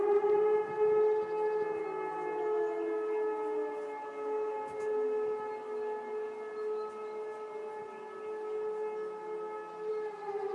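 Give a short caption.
E57 electromechanical motor sirens sounding a test alarm.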